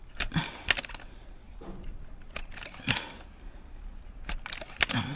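Multi-pump bullpup air rifle being pumped. The pump lever is worked about every two seconds, and each stroke clacks and rasps as air is forced into the rifle.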